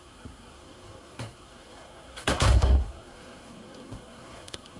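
A single dull thump about two and a half seconds in, lasting about half a second, with a few light knocks before and after it.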